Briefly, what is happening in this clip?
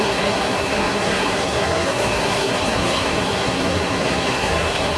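Empty coal hopper cars rolling across a steel girder railroad bridge: a steady, loud rumble of wheels on rail with several steady high notes running through it.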